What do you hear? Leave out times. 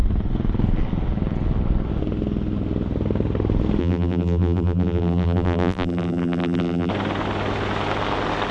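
Bell UH-1Y Venom and AH-1 Cobra military helicopters flying past.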